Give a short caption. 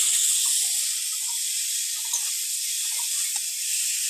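Cubes of elephant foot yam sizzling in hot oil in a metal kadai as they are stir-fried with spices, a metal spatula scraping and tapping against the pan.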